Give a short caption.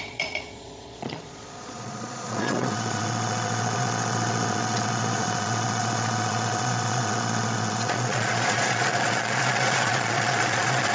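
A hammer striking the metal end cover of an electric pump motor's housing to drive it down over the shaft bearing.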